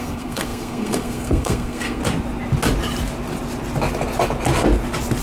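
Scattered light clicks and taps, about ten spread irregularly, as trading cards and their plastic holders are handled and set down on a tabletop, over a faint steady hum.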